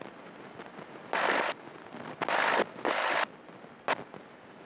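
Headset intercom audio in a small airplane: three short bursts of hiss that switch on and off sharply, each edged by a click, over a low steady background, then a single click near the end.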